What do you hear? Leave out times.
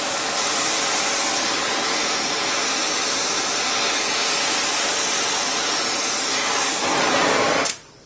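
A few light metal clinks.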